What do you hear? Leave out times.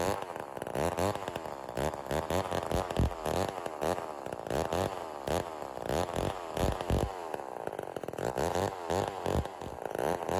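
Vintage Lombard Super Lightning 68cc two-stroke chainsaw running out of the cut, loud through its empty-chamber muffler, revved up and let fall back over and over as it warms up after starting.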